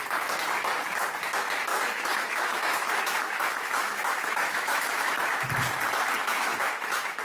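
Audience applauding: many hands clapping at once, steadily throughout.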